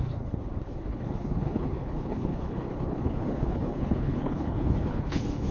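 Steady wind and road noise of a motorcycle under way, heavy in the low end. Near the end, a string of sharp, regular beats begins.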